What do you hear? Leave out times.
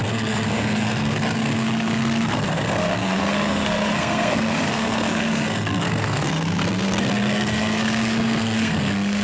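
Several small pickup-truck engines running and revving together, their pitch repeatedly rising and falling, loud and unbroken throughout.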